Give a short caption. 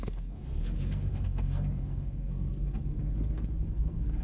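The Nissan March's small four-cylinder engine running, heard from inside the cabin as a steady low rumble.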